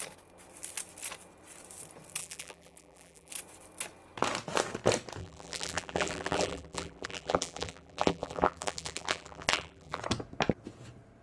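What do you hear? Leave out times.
Kitchen scissors snipping through crisp sheets of Korean seasoned seaweed, with dense crinkling and crackling.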